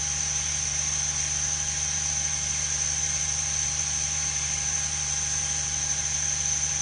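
Six-cylinder diesel engine of a boiler feed-water pump running steadily, with a constant high whine over its low drone.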